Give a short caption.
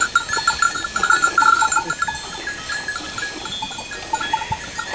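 Bells on a flock of sheep clinking irregularly.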